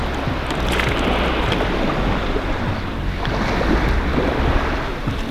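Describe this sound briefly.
Wind buffeting the microphone over small waves lapping in shallow sea water: a steady, rushing noise with a strong low rumble.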